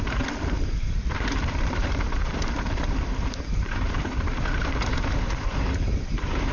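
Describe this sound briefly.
Mountain bike rolling fast down a dirt and gravel trail: knobby tyres crunching over loose ground and the bike clattering and rattling over bumps, under a steady rush of wind on the microphone.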